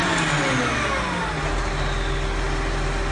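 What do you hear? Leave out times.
International Harvester tractor's diesel engine running steadily in the cab at low throttle.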